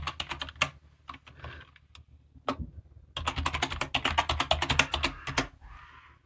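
Computer keyboard being typed on, entering a password: three quick runs of keystrokes with short pauses between them.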